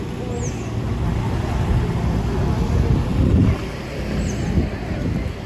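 Town street ambience: a low traffic rumble that swells briefly about halfway, with voices of passers-by and two short high chirps, the first about half a second in and the second near the end.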